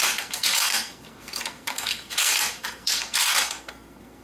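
Dummy shotgun shells being pushed quickly into a shotgun's tube magazine: a rapid run of about six sharp clicking, scraping strokes as each shell slides past the loading gate. The strokes stop about four seconds in.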